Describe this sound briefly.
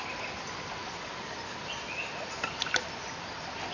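Forest ambience: steady insect buzzing and a few short bird chirps over a low hiss.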